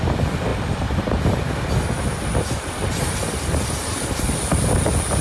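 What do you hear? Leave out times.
Heritage steam train's carriages rumbling along the track, heard close from the carriage side.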